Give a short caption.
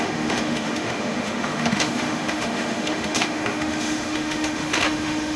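Colour duplex laser printer running steadily while printing.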